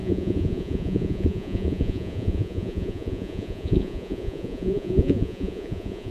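Wind buffeting the microphone on an open bass boat: a fluttering low rumble, with a faint steady hum underneath and a few light ticks.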